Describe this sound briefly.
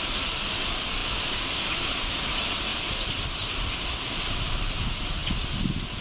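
Massed calling of a huge flock of bramblings, thousands of birds at once, merging into a steady high hissing chatter.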